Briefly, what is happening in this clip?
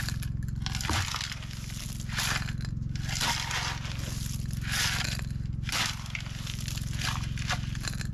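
Irregular scraping and crunching of rock and gravel, with a few sharp knocks, as loose rock is shovelled and spread around concrete pavers. A steady low hum runs underneath.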